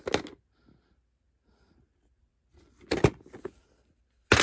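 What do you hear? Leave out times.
Plastic clamshell VHS case being handled and opened to take the cassette out: a handful of sharp plastic clicks and knocks with short quiet gaps between them.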